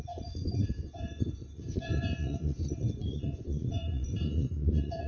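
Bells hung on grazing goats clanking irregularly, short ringing notes at the same few pitches repeating throughout, over a steady low rumble.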